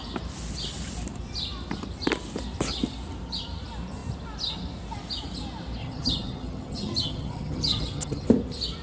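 A bird chirping over and over, short high chirps about two a second. A few knocks come about two seconds in, and a louder one comes near the end.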